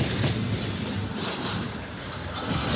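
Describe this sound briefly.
Loud double-stack intermodal freight train rolling past: steel wheels on rail, with clacks as the trucks pass over the rail joints.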